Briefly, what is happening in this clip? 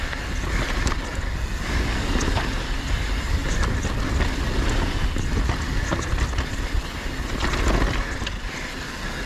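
Mountain bike descending a dirt trail: steady rush of tyres on dirt and wind, with frequent knocks and rattles from the bike over bumps.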